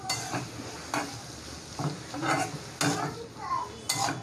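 Sliced onions sizzling in hot oil in a kadai while being stirred to brown them, with a metal spatula scraping and knocking against the pan about once a second.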